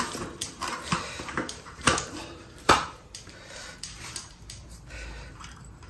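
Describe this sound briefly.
Bicycle front wheel quick-release and hub being worked into the suspension fork dropouts by hand: light rustling with scattered sharp metal clicks and knocks.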